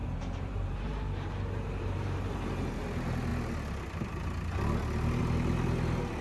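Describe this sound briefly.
Diesel engines of a backhoe loader and tractors running, their pitch rising and falling as they work.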